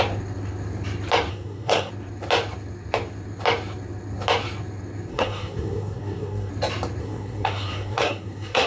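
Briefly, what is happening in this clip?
Kitchen knife dicing tomatoes on a cutting board.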